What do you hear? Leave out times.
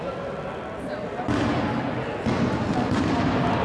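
Dodgeballs bouncing and thudding on a hardwood gym floor at irregular intervals, over a background of players' chatter in a large, echoing gym.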